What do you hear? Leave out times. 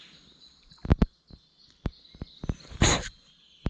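Birds chirping over a steady outdoor background, with scattered sharp clicks and knocks.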